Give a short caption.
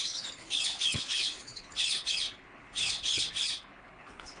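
A group of caged small parrots, lovebirds among them, chattering with constant rapid high-pitched chirps and squeaks.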